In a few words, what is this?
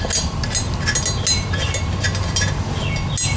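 bolts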